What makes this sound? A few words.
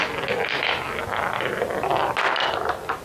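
marble run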